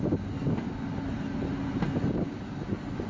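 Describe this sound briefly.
CFR Class 40 electric locomotive running light at walking pace, with a steady low rumble and scattered knocks and clanks as its wheels cross rail joints and points.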